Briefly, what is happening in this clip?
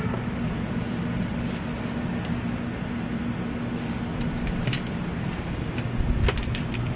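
Plastic interior door trim panel of a Chevrolet Tahoe being pressed back onto the door.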